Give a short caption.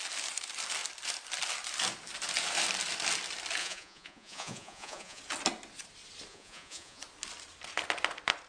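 Sheets of packing paper rustling and crinkling as they are folded around picture frames. The crinkling comes in bursts.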